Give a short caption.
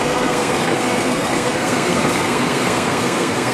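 EMS-UT70 automatic express mail envelope forming machine running at speed: a steady mechanical whir and clatter of rollers and feed mechanisms, with a fast, even ticking.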